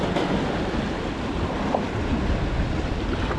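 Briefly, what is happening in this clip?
Small waves washing against the rocks of a stone jetty, mixed with steady wind buffeting the microphone.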